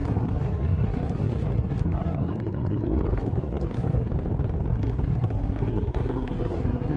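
Rumble of the Ares I-X rocket's solid rocket first stage in powered flight, heard from about three miles away: a loud, steady, deep rumble with no break.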